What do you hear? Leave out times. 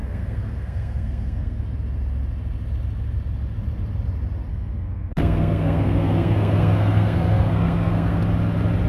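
Military Humvee's V8 diesel engine running, its pitch rising and falling a little.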